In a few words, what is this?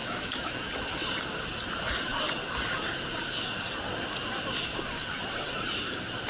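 insects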